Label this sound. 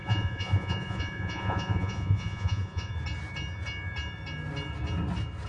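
road train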